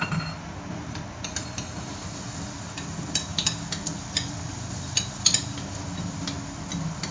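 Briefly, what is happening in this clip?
Kitchen utensils and dishes clinking and tapping in a scatter of light, sharp knocks.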